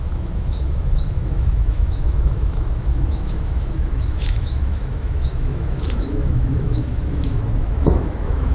In the garden area of a farm house on an early summer morning. The sound of a garden shower and the sound of several group of shots in the distance.
topographic field recordings - international ambiences and scapes